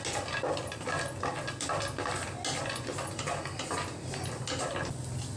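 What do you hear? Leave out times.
Cashew pieces tipped from a small bowl into ghee in a nonstick pan, a sharp knock.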